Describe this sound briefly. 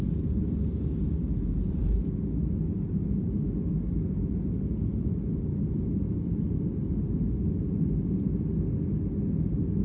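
Boeing 737 jetliner's engines at takeoff power, heard from inside the cabin as a steady low rumble while the plane leaves the runway and climbs out.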